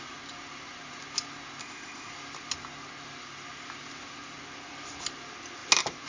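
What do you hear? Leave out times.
Small metallic clicks and ticks from a screwdriver and brass metering jets being seated in an aluminium Edelbrock 1406 carburetor body.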